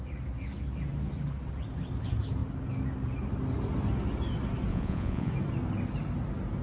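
Road traffic going by as a low, steady noise, with small birds chirping over it now and then.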